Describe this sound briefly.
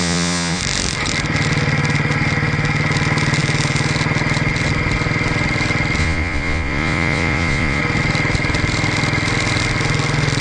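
Motorcycle engine running steadily while under way, with a steady hiss of wind and tyre noise over it.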